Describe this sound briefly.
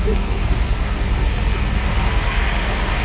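Dense ambient drone.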